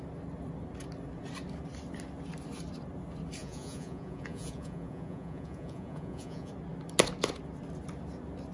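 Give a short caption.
Soap scraps being grated on a handheld box grater: soft, repeated scratchy rasps at irregular intervals, over a low steady hum.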